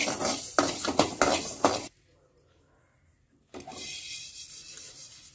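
Spatula scraping and stirring fenugreek seeds as they dry-roast in a metal kadhai, in quick repeated strokes that stop abruptly about two seconds in. After a short silence, fainter rustling follows for about two seconds.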